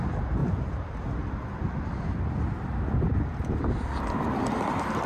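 Road traffic noise, a steady low rumble, with wind buffeting the phone microphone.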